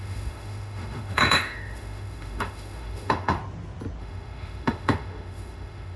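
Kitchenware clinking and knocking: a handful of sharp clinks of dishes, pots and utensils, the loudest a double knock about one and a half seconds in, over a faint steady low hum.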